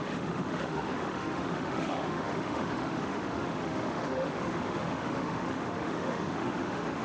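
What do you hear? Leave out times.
Steady, loud drone of airliner cabin noise: the engines and the rush of air heard inside the passenger cabin.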